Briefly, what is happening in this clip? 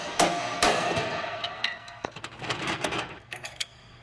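Makita hammer drill boring into a concrete floor for wedge anchors, running in two stretches.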